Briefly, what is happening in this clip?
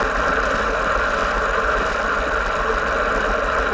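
Steady rushing wind and tyre road noise on a camera mounted on a moving road bicycle, with a deep rumble underneath.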